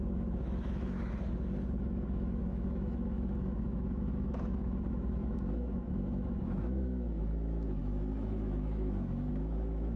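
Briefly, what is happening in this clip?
Kawasaki ZX-10R's inline-four engine, fitted with a loud SC-Project aftermarket exhaust, idling steadily.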